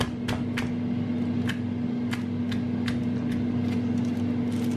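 Stone pestle pounding red onions in a granite mortar: irregular sharp knocks, roughly two a second, over a steady hum.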